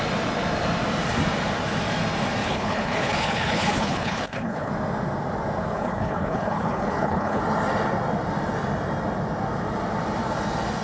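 Loud, steady rumble of a train or other rail equipment moving close by. The higher hiss drops away about four and a half seconds in.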